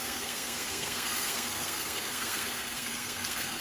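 Hot ghee-roasted semolina sizzling and bubbling steadily in a wok as water is poured in and it is stirred.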